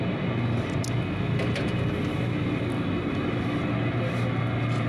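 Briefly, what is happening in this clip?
Steady drone of a car ferry's engines and ship machinery heard inside the passenger deck, a low hum made of several steady tones.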